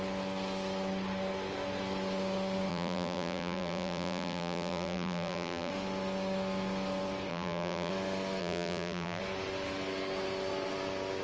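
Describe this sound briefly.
A motor running at a steady speed: a constant pitched drone with many overtones.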